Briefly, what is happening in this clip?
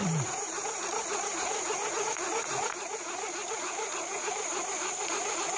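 Steady high-pitched buzzing of a forest insect chorus.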